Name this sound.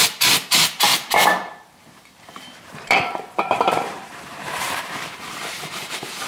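spray can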